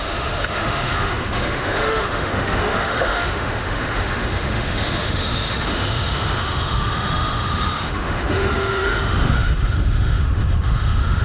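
Wind buffeting the microphone in a loud, low rumble that grows heavier in the second half. Under it is the thin, shifting whine of a 72-volt Sur-Ron electric dirt bike's motor as the bike rides over grass.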